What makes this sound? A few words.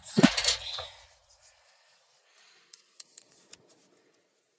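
tin snips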